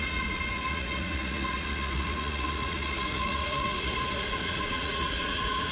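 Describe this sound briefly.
ScotRail electric multiple unit moving along the platform with a steady electric whine from its traction equipment and a tone that slowly rises in pitch as it picks up speed, over the rumble of wheels on the rails.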